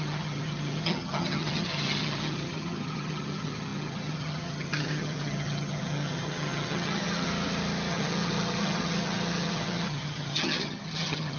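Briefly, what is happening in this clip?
Ramrod 750A stand-on mini skid loader's small engine running steadily, its note dipping and rising at times as the machine is driven and worked. A few sharp knocks from the machine come through over it.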